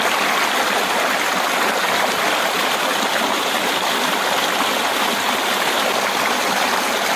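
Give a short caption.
Shallow river water rippling steadily over a stony bed: an even, unbroken rush.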